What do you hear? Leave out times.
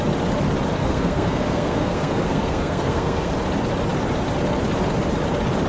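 Diesel engines running in a U-boat engine room: a loud, steady, dense engine noise, mostly low in pitch, that does not change.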